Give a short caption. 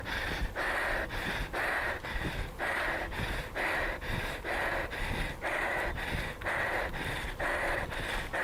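A cyclist breathing hard under exertion.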